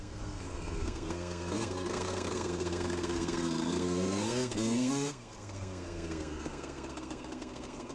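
A 2003 Yamaha YZ125's single-cylinder two-stroke engine is revving under throttle as the bike is ridden. There is a quick rev about one and a half seconds in, then a longer climb in pitch. A little past halfway the throttle shuts, and the engine drops suddenly to a quieter, lower, steady run.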